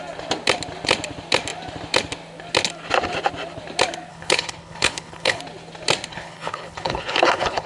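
BT4 paintball marker firing a steady string of single shots, about two a second, each a sharp pop, with a short pause near the end.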